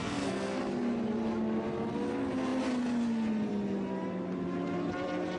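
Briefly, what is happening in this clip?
Several racing motorcycles passing through a corner at speed, their engines overlapping, each rising and falling in pitch as the riders accelerate and shift gear.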